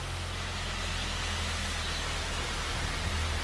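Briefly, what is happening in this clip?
Steady rain falling on tree leaves, an even hiss.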